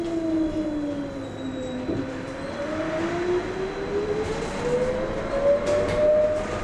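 Electric traction drive whine of a New Flyer XT40 trolleybus with a Vossloh Kiepe drive, heard from inside the cabin. The whine falls in pitch as the bus eases off for about two seconds, then rises steadily as it speeds up again, over road and body rumble.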